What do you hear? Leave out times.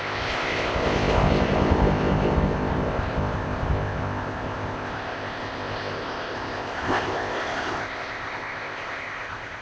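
Small waves breaking and washing up a sandy beach.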